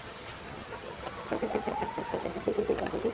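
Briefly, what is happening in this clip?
Chickens clucking.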